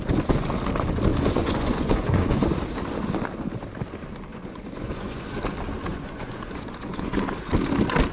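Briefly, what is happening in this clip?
Enduro mountain bike riding over a rough trail: continuous irregular clatter and rattling from the tyres, chain and frame.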